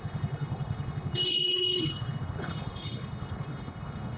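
A vehicle horn honks once, a single steady tone lasting under a second, about a second in. Under it the engine of an idling motor vehicle runs with a steady, pulsing low rumble.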